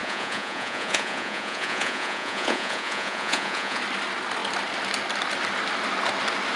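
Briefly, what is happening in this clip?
HO scale model freight train running along the layout track.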